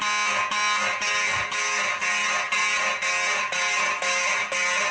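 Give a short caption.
Several Simplex fire alarm horns sounding together in alarm, driven by a Simplex 4004 fire alarm control panel. They make a loud, fast, even pulsing that goes on without a break.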